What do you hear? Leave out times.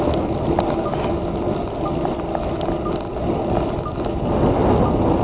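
Steady rush of wind on a moving camera's microphone, mixed with road and tyre noise.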